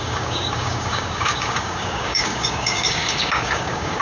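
A few light clicks and clinks of something being handled, the loudest about three and a half seconds in, with birds chirping in the background.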